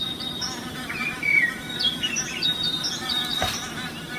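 Small birds chirping: short high chirps and little whistled glides, scattered and quiet, with a single sharp click about three and a half seconds in.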